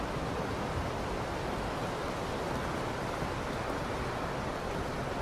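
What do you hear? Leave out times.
Heavy rain falling in a steady hiss.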